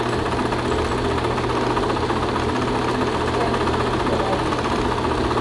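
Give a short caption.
Film projector running: a steady, fast mechanical clatter over a low, constant hum.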